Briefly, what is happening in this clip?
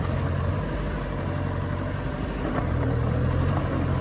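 Diesel engine of heavy earthmoving machinery running steadily.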